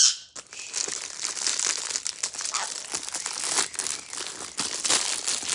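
Clear plastic packaging bag crinkling and rustling as it is handled and opened to free a silicone pop-it fidget toy, a continuous scratchy crackle. A brief loud high-pitched sound right at the start.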